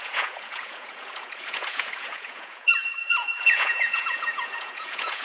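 Wooden oar dipping and sloshing through the water, with a run of short, high squeaks from the oar rubbing against the wooden boat starting about two and a half seconds in.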